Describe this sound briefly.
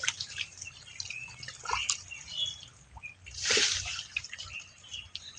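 Hands and legs squelching and splashing through wet mud and shallow muddy water, with scattered drips and small sloshes; a few louder splashes stand out, irregularly spaced.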